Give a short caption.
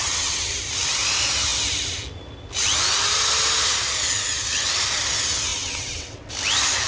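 Ideal ID EDS10N corded electric screwdriver drill running with no load in about ten short bursts on its variable-speed trigger, the motor spinning up at each squeeze and winding down at each release.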